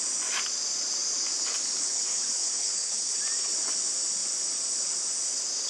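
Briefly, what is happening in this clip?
A steady, high-pitched insect chorus that swells and eases slowly.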